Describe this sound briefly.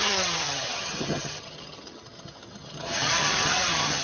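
Two-stroke Husqvarna chainsaw, fixed in a stand.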